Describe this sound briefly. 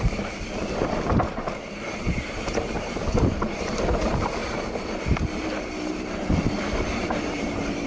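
Mountain bike riding fast down a dirt trail: wind buffeting the microphone over the sound of tyres on loose dirt, with frequent knocks and clatter from the bike as it hits bumps.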